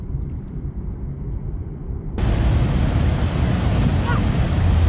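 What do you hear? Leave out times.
Whitewater rushing through a river's standing surfing wave.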